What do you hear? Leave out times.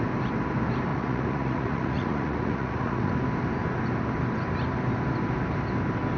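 Steady outdoor background noise with a thin steady whine through it, and faint short bird chirps scattered throughout.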